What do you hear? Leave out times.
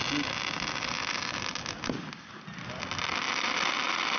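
Aerial firework shells bursting: a series of sharp bangs, some single and some in quick runs of two or three.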